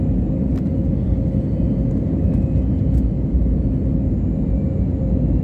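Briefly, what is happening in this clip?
Airliner cabin noise during the descent: the engines and airflow make a loud, steady drone with a constant low hum.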